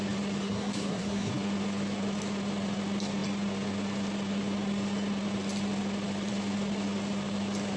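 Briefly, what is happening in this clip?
Steady low hum of a household appliance running, unchanging throughout, with a few faint clicks of fingers and food against a plate.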